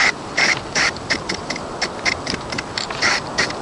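Aerosol spray paint can hissing in a run of short, uneven spray bursts, several a second, as paint is dusted onto the truck's cowl.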